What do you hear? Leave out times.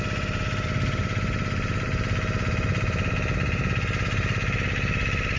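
Motor boat's engine running steadily.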